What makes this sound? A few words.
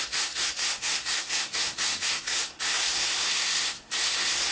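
spray paint can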